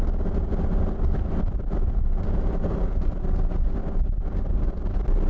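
Steady low rumble of a 2017 Jayco Precept 31UL Class A motorhome under way, heard from inside the cab: engine and road noise, with wind noise over it.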